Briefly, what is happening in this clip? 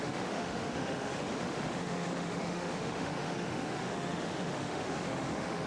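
Steady rushing and churning of the Staten Island Ferry's propeller wake, with a low engine hum underneath that comes and goes.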